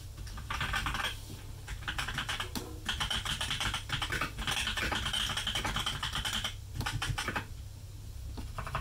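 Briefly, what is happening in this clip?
Typing on a modded Filco Majestouch mechanical keyboard with Krytox 205g0-lubed NovelKeys Cream linear switches on a polished brass plate. Dense runs of keystroke clacks come in bursts, with brief pauses between them.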